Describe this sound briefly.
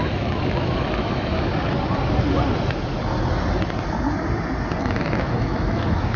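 City street ambience: a steady rumble of passing traffic with a hubbub of distant voices.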